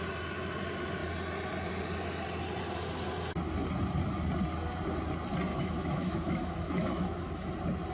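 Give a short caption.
A CAT 320D2 excavator's diesel engine running steadily.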